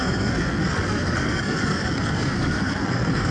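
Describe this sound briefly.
Steady rush of wind, engine and tyre noise from a motorcycle cruising at road speed, heard through a camera mounted on the moving bike. The level holds even, with no gear changes or sudden sounds standing out.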